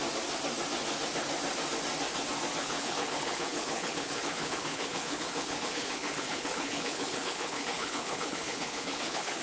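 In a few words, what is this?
steam locomotive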